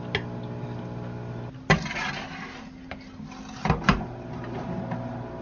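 Wooden spatula knocking and scraping against a wok and a ceramic bowl as stir-fried bean sprouts are served out: one sharp knock with a brief scrape about one and a half seconds in, then two quick knocks about two seconds later.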